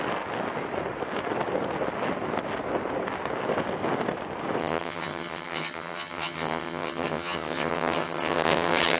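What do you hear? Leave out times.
Wind buffeting the microphone in gusts.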